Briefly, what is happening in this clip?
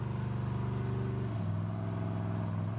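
Grave Digger monster truck's supercharged V8 running at low revs, rising and falling with short throttle blips as it creeps up the ramps into the trailer.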